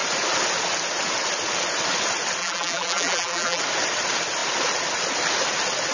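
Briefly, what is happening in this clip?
Small waterfall pouring in thin streams over mossy rock: a steady splashing hiss of falling water, broken by four brief gaps.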